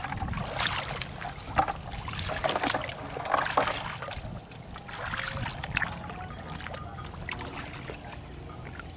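Footsteps wading through shallow, grassy floodwater, with irregular splashes and sloshes. The splashing dies down in the last few seconds as the walker leaves the water.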